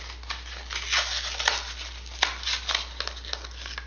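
Crinkling, rustling and tearing of a new mascara's retail packaging and paper backing card as it is pulled open, a run of irregular sharp crackles.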